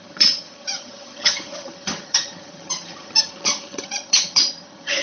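A toddler's squeaky shoes squeaking with each step: about a dozen short, high squeaks, two to three a second, starting about half a second in. A small child's voice starts just before the end.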